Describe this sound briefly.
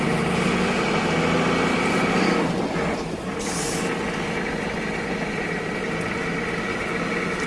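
Toyota Land Cruiser 60 Series engine running steadily under way on a sandy track, with tyre and road noise. The engine note rises slightly.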